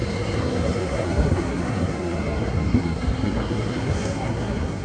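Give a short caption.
Haruka limited express electric train pulling out and passing close by, the rumble of its wheels growing louder as it gathers speed, with faint motor whines rising in pitch and wheel clacks over the rail joints.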